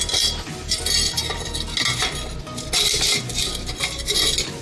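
Stick-welding electrode scratched and tapped against steel to strike an arc from a solar-panel DC supply: short, irregular metallic scrapes and crackling spurts, several in a row. The arc sparks but does not hold to lay a weld.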